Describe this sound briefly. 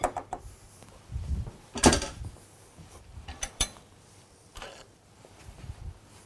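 Kitchen utensils and glass bowls handled on a countertop.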